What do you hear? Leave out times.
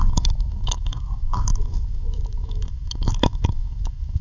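Ear-licking ASMR: wet tongue and lip sounds close against the right ear of a binaural microphone, a run of small wet clicks and smacks over a low rumble.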